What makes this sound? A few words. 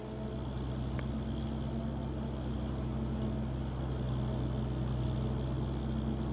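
tractor engine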